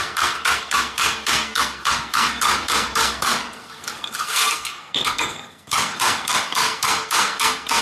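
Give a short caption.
Body hammer striking the edge of a sheet-metal patch panel against a hand-held dolly, bending the edge over into a flange.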